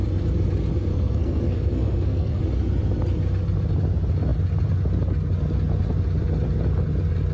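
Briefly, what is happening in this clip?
Off-road vehicle's engine heard from inside the open cab while driving a dirt track.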